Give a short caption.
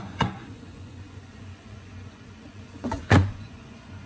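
A kitchen utensil knocking against a plate and worktop.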